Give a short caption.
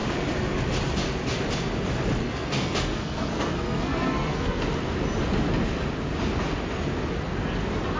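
A New York City Subway train pulling out of a station: a steady loud rumble with a slowly rising motor whine.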